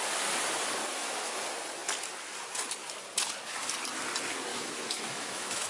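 Sea waves breaking and washing over a rocky shore, a steady rush of surf that swells in the first second, with a few short sharp clicks.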